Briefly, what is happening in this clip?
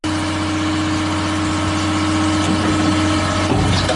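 An engine running steadily at idle, a low even drone.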